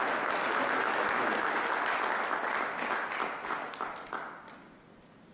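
Audience applause, a dense patter of many hands clapping that thins out and dies away about four and a half seconds in.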